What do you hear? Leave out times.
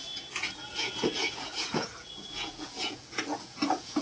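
Metal spatula scraping and knocking against a black frying pan in irregular strokes, stirring onions and spice masala as the spices are fried.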